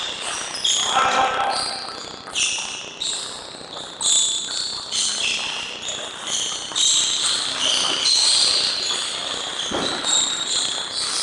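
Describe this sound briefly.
Table tennis balls being struck and bouncing: many quick, overlapping, high-pitched ticks with a short ringing tone, irregular and near-continuous, echoing in a large hall.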